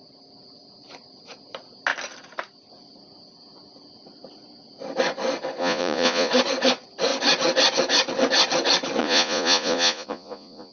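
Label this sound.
wood scraping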